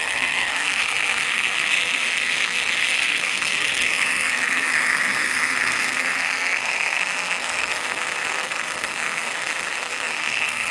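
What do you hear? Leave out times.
Homemade biased reed-switch pulse motor running off a supercapacitor: its diametrically magnetized ring-magnet rotor spins steadily, making a rapid, even mechanical whir that drifts slightly in pitch.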